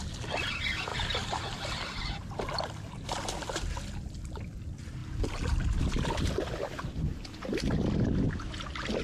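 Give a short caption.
A hooked fish being fought on a spinning rod: a spinning reel cranked in short spurts.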